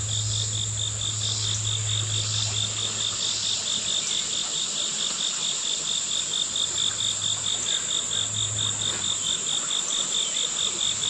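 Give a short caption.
Insects calling in summer woodland.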